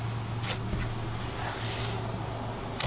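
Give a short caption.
Soft pink slime squeezed and stretched between the fingers, giving faint scattered clicks and crackles.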